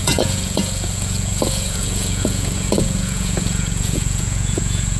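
A ladle knocking and scraping in a kadai as ginger-garlic paste is stirred in hot oil: several sharp knocks, most in the first three seconds, over a steady high hiss.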